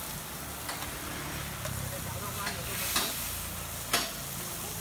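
Corn kernels sizzling in a shallow metal pan while a metal spatula stirs and scrapes them, with a few sharp clanks of the spatula against the pan, about three seconds in, four seconds in and near the end.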